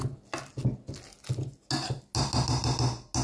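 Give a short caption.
A metal kitchen utensil mashing boiled potatoes in a glass bowl, knocking and scraping against the glass.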